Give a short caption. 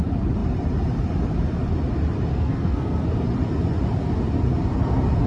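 Sonny's car wash dryer blowers running, a loud steady roar of air heard from inside the car. The whine in the roar fades and the level eases a little as the car pulls out of the tunnel.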